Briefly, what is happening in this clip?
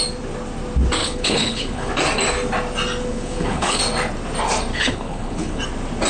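Dishes and cutlery clinking and clattering at irregular intervals in a busy diner, over a faint steady hum.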